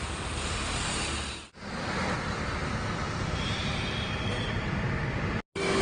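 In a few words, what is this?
traffic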